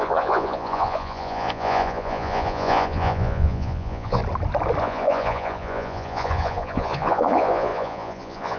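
A wooden paddle stroking through the water beside a log raft: splashing and sloshing that swells with each stroke, about every two to three seconds.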